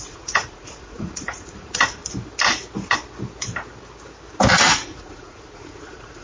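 Metal slotted spatula clicking and tapping against a flat griddle pan several times, then one louder scrape against the pan about four and a half seconds in.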